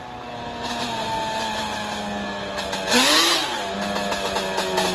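Yamaha Banshee's twin-cylinder two-stroke engine running as the quad approaches. It holds a steady note, revs up sharply about three seconds in, and rises again near the end.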